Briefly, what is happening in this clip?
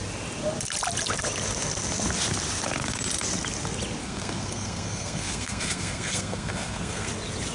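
Rain starting on the water.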